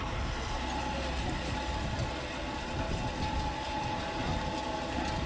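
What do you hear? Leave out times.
Caterpillar 289D compact track loader's diesel running under load while its hydraulically driven power box rake turns its rotor through dirt and gravel. A steady mechanical churning and clatter, with a faint steady whine over it.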